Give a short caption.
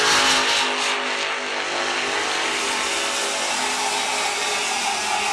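Several Leopard racing karts' 100cc two-stroke engines racing.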